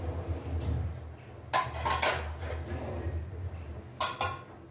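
Stainless steel kitchenware clanking: a few sharp, ringing clanks about two seconds in, then a quick double clank near the end as a steel lid is set over a steel mixing bowl.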